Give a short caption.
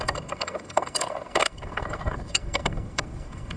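Steel wrenches clinking and scraping on the lock nut and adjuster bolt inside a mini excavator's steel track frame, in irregular small metallic clicks, as the track-tension bolt is loosened and backed out to slacken the track.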